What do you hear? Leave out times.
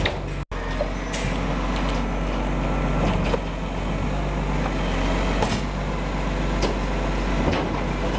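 Diesel recycling truck running at the kerb, with clanks and knocks from bins being handled.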